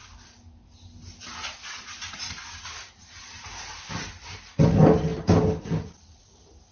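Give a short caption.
Hands unpacking a centre speaker: cardboard box flaps and sides scraping, foam packing end caps rubbing, and plastic wrapping crinkling, with scattered rustles and knocks.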